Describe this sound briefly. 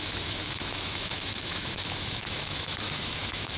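Wood fire crackling: irregular sharp pops and cracks over a steady hiss.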